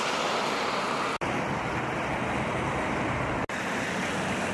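City road traffic: a steady wash of car tyre and engine noise. It breaks off abruptly twice as the shots are cut together.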